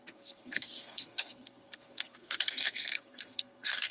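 Foil trading-card pack wrapper crinkling and tearing as fingers work it open: a run of irregular dry crackles and clicks, busiest in the second half.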